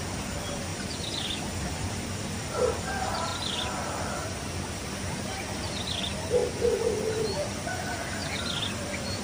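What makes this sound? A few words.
bird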